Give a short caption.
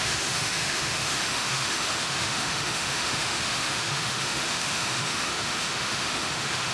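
Chunks of buffalo meat sizzling steadily in hot fat in a pot.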